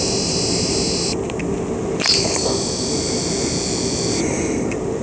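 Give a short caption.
Handheld camera handling noise: a steady low rumble with a few faint clicks.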